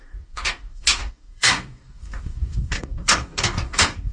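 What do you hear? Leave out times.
A jack being worked to lift the back of a heavy pickup truck: a dozen or more sharp metal clanks at irregular intervals, over a low rumble.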